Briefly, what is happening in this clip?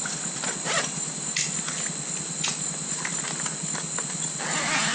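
Rustling and scraping of a nylon backpack and the folded PVC inflatable kayak inside it as the kayak is pulled out of the bag.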